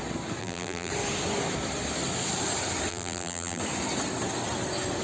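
A heavy fuel tanker truck driving past on a road: a steady, loud rush of engine and tyre noise.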